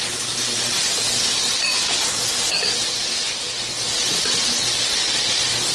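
Beef and vegetables sizzling in a non-stick wok as they are tossed with a wooden spatula. The spatula knocks sharply against the pan about two seconds in and again a second later, with a lighter knock near the end.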